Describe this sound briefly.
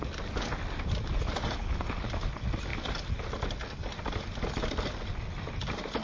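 Downhill mountain bike descending a rough trail: a dense, steady clatter of the bike rattling over the ground, full of sharp knocks.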